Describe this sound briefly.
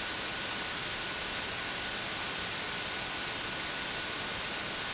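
Pure 8383 Hz sine-wave test tone: one high-pitched, unchanging whistle held at a steady level, the kind played to test speakers or shake water and dust out of them.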